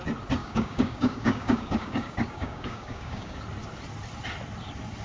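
Exhaust beats of the LMS Princess Coronation class steam locomotive 'Duchess of Sutherland' as she works her train in: a regular chuffing about four beats a second that dies away about halfway through.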